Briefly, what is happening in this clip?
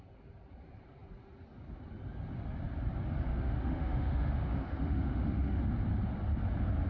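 Jet engines of an American Airlines narrow-body airliner on the runway.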